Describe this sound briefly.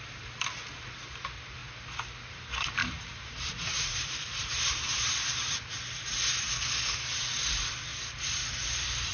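Hands rubbing over the back of a corrugated cardboard stamp pressed onto a gel printing plate.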